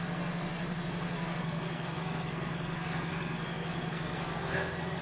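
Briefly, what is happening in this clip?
John Deere 317 garden tractor's Kohler twin-cylinder engine running steadily just after starting, a low even hum. Its throttle is stuck and not responding.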